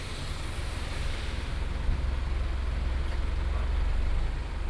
全家便利商店鹿港鹿鼎店, Lukang Township - Outside the store
Outside the store, Road corner, Traffic sound, rain
Binaural recordings, Sony PCM D100+ Soundman OKM II